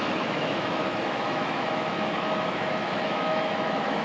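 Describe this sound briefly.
Boeing 777's twin jet engines at taxi power as the airliner rolls past. The noise is a steady rush, with a few faint held whining tones.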